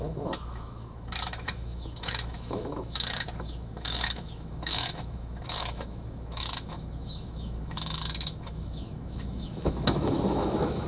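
Ratchet wrench clicking on its back-swings while a transmission pan bolt is snugged down. There are seven short ratchet runs about a second apart, then a longer one about seven and a half seconds in. Near the end comes a busier patch of knocks and rubbing.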